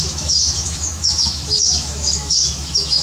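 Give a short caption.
Weaver birds chattering: a dense, continuous stream of quick, high chirps, several birds calling over one another, with a steady low hum underneath.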